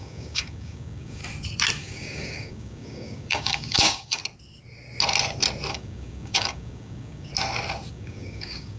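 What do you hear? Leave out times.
Plastic LEGO pieces being handled: scattered sharp clicks and taps as bricks and plates are pressed together and set down on a wooden table.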